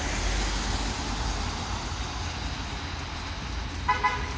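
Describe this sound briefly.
Street traffic on a wet, slushy road: a steady wash of tyre noise with a low engine rumble.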